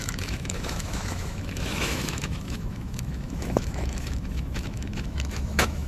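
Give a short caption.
A plastic bag of dry cat food crinkling as kibble is poured into a plastic dish.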